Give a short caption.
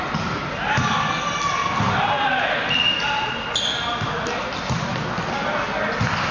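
Volleyball being played on an indoor gym court: several players' voices calling and chattering over one another, with repeated sharp thuds of the ball being hit and landing, echoing in the large hall.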